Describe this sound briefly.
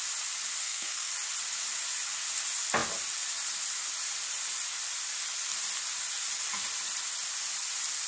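Ground beef and freshly added minced garlic sizzling in a cast iron skillet: a steady high hiss. A few light knocks are heard along the way.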